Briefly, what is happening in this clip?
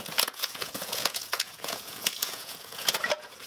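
Small cardboard box being opened by hand, its flaps pulled apart, with irregular crackling and crinkling of cardboard and plastic wrapping.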